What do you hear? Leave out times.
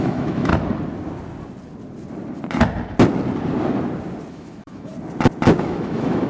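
Aerial fireworks going off.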